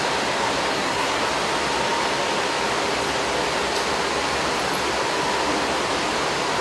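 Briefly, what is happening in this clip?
Steady hiss of a room recording with no speech.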